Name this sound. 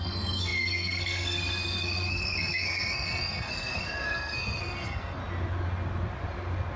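train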